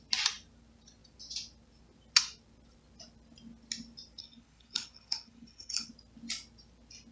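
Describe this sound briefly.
Sticker sheets and planner paper being handled: a scattered series of short, crisp paper clicks and crinkles, about ten in all.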